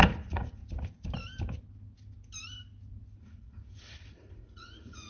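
Maine Coon kitten mewing several times, short high-pitched mews. A loud knock about a third of half a second in is the loudest sound, followed by a few lighter clicks.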